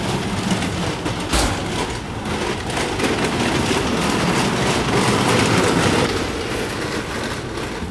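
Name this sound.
vehicle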